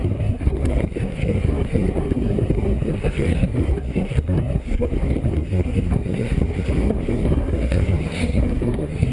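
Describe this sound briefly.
Wind buffeting the microphone, with the bow wave of a heeled sailboat under sail rushing and splashing along the hull: a loud, steady, low rushing noise.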